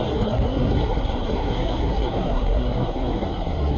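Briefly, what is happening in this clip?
Ocean surf breaking and washing over a rock shelf, with wind buffeting the microphone.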